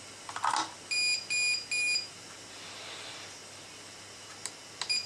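Two sharp clicks as test-probe tips are pushed into a mains socket, then the EONE ET201 multimeter-oscilloscope's beeper sounding three even beeps of about half a second each. Near the end come two small button clicks and one short key beep.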